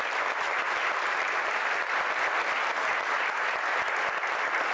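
Audience applauding, a steady, dense clapping that holds at one level.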